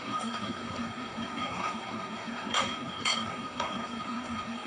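Sliced bitter gourd being tipped from a plate into a metal wok, then a spatula tapping and scraping the plate, giving a few sharp clicks about three seconds in and again near the end. A faint steady low hum lies underneath.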